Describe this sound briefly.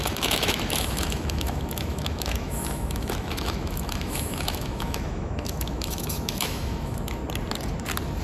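Handling noise of a plastic packet and a small cardboard box: crinkling, rustling and scattered clicks as small items are picked up and set down on a concrete floor.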